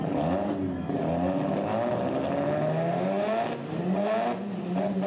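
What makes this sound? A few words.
race car engine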